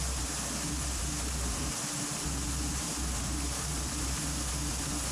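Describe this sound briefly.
A vehicle engine running steadily, with a heavy low rumble.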